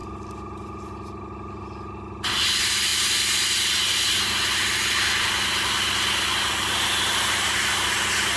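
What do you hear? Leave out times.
Fengda starter-kit airbrush spraying paint.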